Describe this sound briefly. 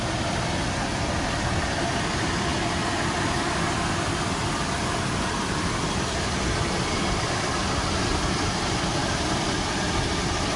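Third-generation Toyota 4Runner engine idling steadily.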